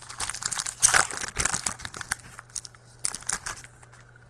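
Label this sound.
card pack wrapper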